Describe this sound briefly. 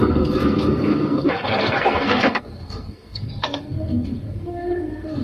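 A steady background hum.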